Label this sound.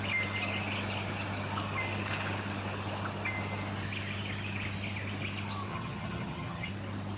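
songbird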